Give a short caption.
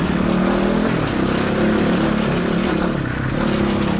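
Dirt bike engine running at low revs while riding slowly, its pitch dipping and picking up again a couple of times as the throttle eases and opens.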